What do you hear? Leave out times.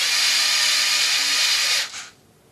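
Small electric motor whirring through the gear train and positive-motion cams of a LEGO Technic mechanical 8-segment display, with a steady high whine.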